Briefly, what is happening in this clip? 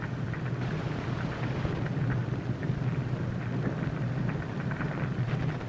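Large building fire burning.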